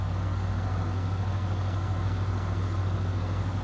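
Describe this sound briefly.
Hyundai 140LC-9R tracked excavator's diesel engine running steadily close by, a constant low hum with no sharp knocks or changes.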